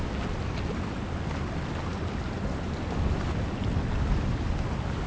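Steady outdoor ambience: a low rumble under an even hiss, with no distinct event, typical of wind and water at a waterside.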